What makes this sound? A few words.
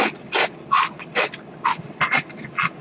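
chewing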